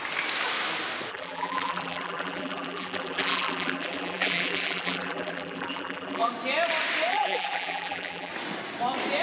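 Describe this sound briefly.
Sounds of a roller hockey game in an echoing hall: sticks and the puck knock on the wooden floor and against the boards in scattered sharp clacks. Voices call out now and then across the hall.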